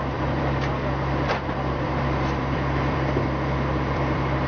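Aerial ladder fire truck's diesel engine running steadily at high idle, a loud, even low drone, with a few faint ticks.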